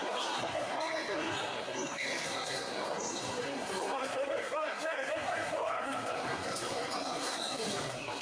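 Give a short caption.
Basketball bouncing on a hardwood gym floor during play, heard amid the talk and calls of players and spectators, echoing in a large gym.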